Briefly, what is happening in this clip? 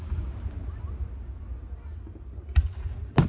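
Aerial fireworks shells bursting overhead: about seven sharp bangs at uneven intervals.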